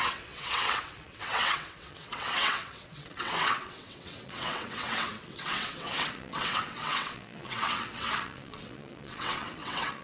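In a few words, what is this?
float scraping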